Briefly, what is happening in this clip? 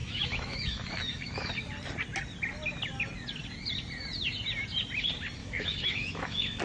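Birds chirping and singing steadily, with a few sharp knocks and scrapes from a spade digging soil in a large planter pot.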